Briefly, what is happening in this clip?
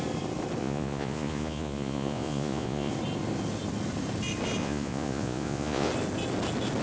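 Onboard sound of a Mirage 250 cruiser motorcycle's V-twin engine running at a steady cruising speed.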